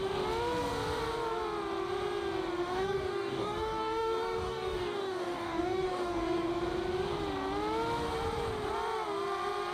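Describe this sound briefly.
Walkera F210 racing quadcopter's brushless motors and propellers whining steadily, the pitch wavering up and down with throttle changes and at times splitting into two close tones.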